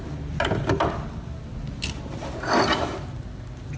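Small sewing scissors snipping thread ends: a few faint, sharp clicks, with a short rustle of fabric about three seconds in.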